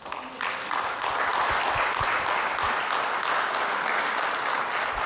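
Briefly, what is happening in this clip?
Audience applauding.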